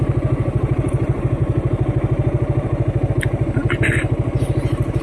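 A nearby engine running steadily with an even, rapid putter of about a dozen beats a second. A couple of brief clicks come about two-thirds of the way through.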